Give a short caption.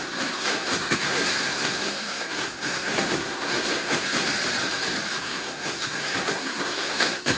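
Two Tamiya Mini 4WD cars racing around a plastic multi-lane track: a dense whir of small electric motors and gears with constant rattling and clicking of rollers and chassis against the track walls.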